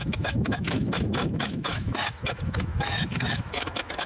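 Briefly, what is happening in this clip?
A steel hoe scraping loose asphalt chunks and grit out of a narrow trench cut in asphalt: a quick, uneven run of gritty scrapes and clinks.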